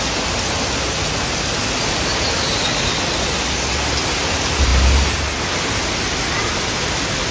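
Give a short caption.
Heavy rain pouring down steadily: a dense, even hiss.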